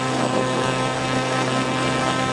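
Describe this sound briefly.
Model flying wing's motor and propeller heard from the onboard camera: a steady, loud whine with many overtones over a rush of air.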